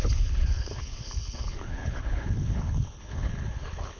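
Footsteps on a dry dirt path, walking at an uneven pace.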